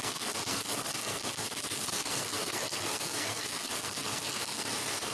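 Chicken wings and slider buns sizzling on a Griddle Master flat-top griddle: a steady frying hiss with fine crackles throughout.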